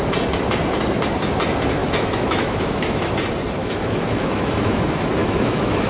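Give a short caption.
Steady, loud mill machinery noise.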